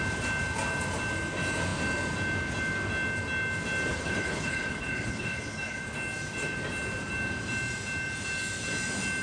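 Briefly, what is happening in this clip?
Double-stack intermodal freight train's well cars rolling past at speed: a steady, loud rumble of steel wheels on rail, with clicks as the wheels cross the track. Steady high-pitched tones ring over it throughout.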